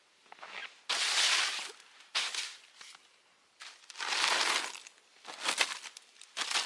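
Irregular rustling and crunching noises in several bursts, the longest about a second, like material being handled or crumpled.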